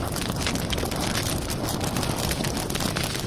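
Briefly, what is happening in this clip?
Wood fire burning: a steady hiss of flames with dense, irregular crackling and popping of the burning logs.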